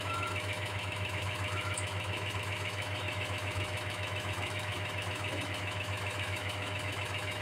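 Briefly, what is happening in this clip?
Steady low mechanical hum with a fast, even flutter, like a small motor running.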